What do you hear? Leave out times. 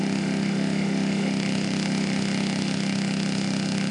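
Stock-class Cub Cadet garden tractor engine running steadily under load as it drags a weight-transfer pulling sled.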